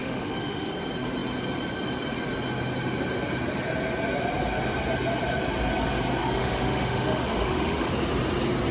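Beijing Subway Line 5 electric train pulling out of the station behind the platform screen doors. The rumble of the cars is overlaid by a motor whine of several tones, one of which climbs in pitch about three and a half seconds in as the train gathers speed. The sound grows louder in the second half.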